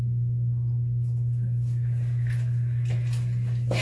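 Steady low electrical hum, one unchanging tone, with a few faint soft ticks from handling near the face.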